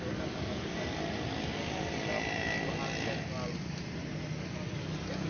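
Steady road-traffic noise with a motor vehicle passing by, louder in the middle, under faint voices of people nearby.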